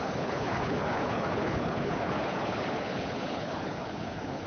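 Ocean surf: a wave breaking and washing up the beach in a steady rush that swells about a second in and then slowly eases.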